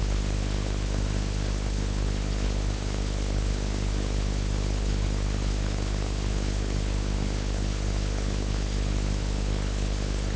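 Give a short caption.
Steady electrical hum with many overtones under a constant hiss, unchanging throughout. It is the noise of an unplugged microphone input: no room sound was recorded.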